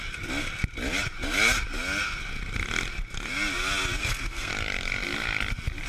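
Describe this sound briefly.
Dirt bike engine being ridden hard, its pitch climbing and dropping again and again as the throttle is opened and the gears change, over rough wind and rattle noise from the bumpy track.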